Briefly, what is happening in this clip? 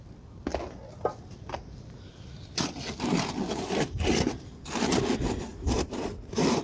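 Crusty, freshly baked flatbreads being handled in a metal basin: a run of dry rustles and scrapes as the breads rub against each other, after a few sharp clicks.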